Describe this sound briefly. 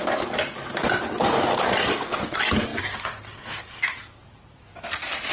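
Plastic film and paper wrapping crinkling and crunching as they are handled, in several bouts with short silences between.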